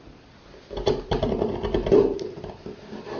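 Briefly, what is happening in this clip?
Hand-forged swan neck gouge cutting across a wooden plank, each stroke a scraping slice that lifts a curled shaving.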